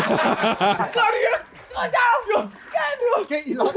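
Men talking and laughing, with a rougher, noisier burst of laughter in the first second.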